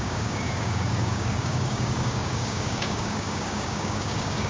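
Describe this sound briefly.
Outdoor ambience: a steady low hum and hiss, with a few faint, short bird chirps scattered through it.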